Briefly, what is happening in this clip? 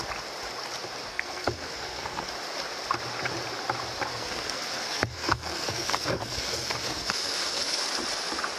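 Whitewater rapids rushing and splashing around an open canoe as it paddles through them: a steady, continuous water noise.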